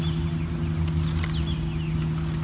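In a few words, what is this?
bird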